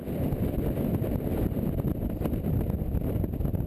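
Strong storm wind buffeting the camera's microphone: a loud, steady, low rumble that flutters constantly.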